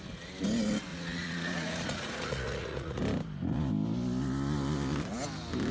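Small kids' dirt bike engines revving up and down as they ride the track, pitch rising and falling with the throttle, with a loud sharp rev about half a second in.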